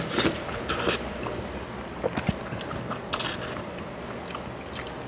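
A man chewing and eating rice and fish curry by hand, close to the microphone: wet mouth sounds with scattered short clicks.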